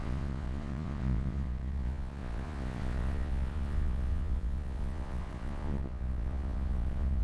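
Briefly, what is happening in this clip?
Tuk-tuk (auto-rickshaw) engine running as it drives, heard from inside its open-sided cabin along with road and wind noise.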